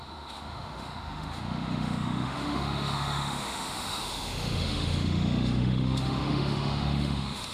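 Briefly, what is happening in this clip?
Loaded tractor-trailer dump trucks driving past one after another, their diesel engines running with a deep drone and tyres hissing on the wet, slushy road.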